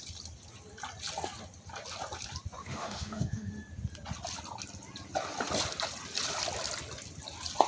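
Shallow floodwater sloshing and splashing irregularly, with small trickles and drips.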